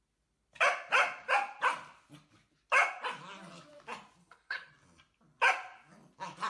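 Cavachon barking repeatedly in play: a quick run of sharp barks about a second in, more around three seconds, and another burst near the end.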